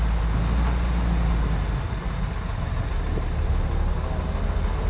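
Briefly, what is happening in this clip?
Jeep CJ5's engine running as it drives over rocky off-road ground, the engine speed rising and falling several times.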